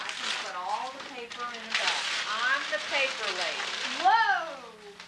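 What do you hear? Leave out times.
Young children's voices chattering and calling out, too indistinct to make out words.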